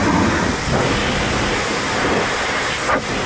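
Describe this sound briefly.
Craftsman 1900 pressure washer spraying a steady jet of water onto a car's engine bay, an unbroken hiss of spray rinsing the engine and its covers.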